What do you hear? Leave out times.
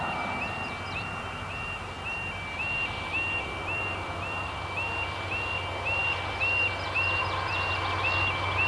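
Level crossing yodel alarm.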